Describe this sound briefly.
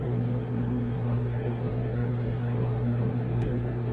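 A steady low hum over an even hiss.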